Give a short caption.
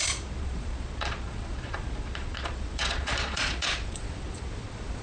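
Light, scattered metallic clicks and taps as an aluminium router-table fence is set in place and its clamping knob is handled.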